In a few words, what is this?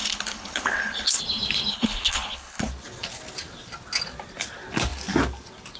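hand saw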